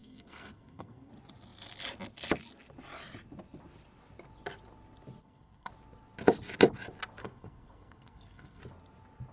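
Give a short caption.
Knives cutting up raw chicken on a wooden cutting board: irregular knocks of the blade on the board between short scraping and wet rubbing sounds as the meat is sliced and handled.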